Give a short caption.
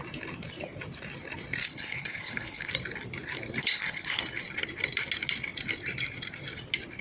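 A metal spoon stirring a pale paste in a glass bowl, scraping and clinking lightly against the glass.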